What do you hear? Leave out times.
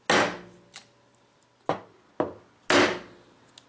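Soft scratchy rubbing.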